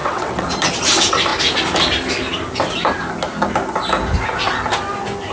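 Metal spoon stirring milk with cocoa powder and flour in a ceramic mug: faint, quick, irregular clinks and scrapes against the mug, with a louder knock near the end.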